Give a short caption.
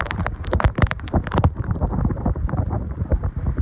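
Heavy rain falling.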